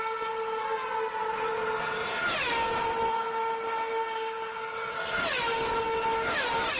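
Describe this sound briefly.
Formula One cars passing at speed, their high, screaming engine notes dropping sharply in pitch as each goes by. About six cars pass.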